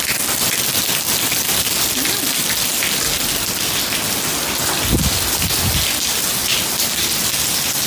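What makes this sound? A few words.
rain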